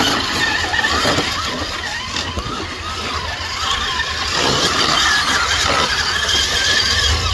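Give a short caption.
Electric RC crawler truck driving through a shallow rocky creek.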